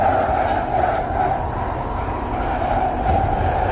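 London Underground train running, heard from inside the carriage: a loud, steady rumble of wheels on track with a strong midrange roar.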